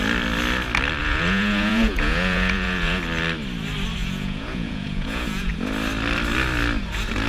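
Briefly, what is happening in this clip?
Dirt bike engine revving up and easing off over and over.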